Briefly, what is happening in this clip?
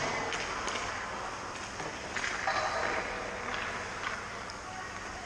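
A hockey puck struck hard.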